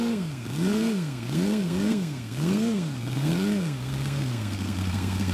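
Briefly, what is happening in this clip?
Saito FA-90R3 three-cylinder four-stroke radial model engine running on E85 pump fuel, turning its propeller. It is revved in quick repeated throttle blips, each a rise and fall in pitch.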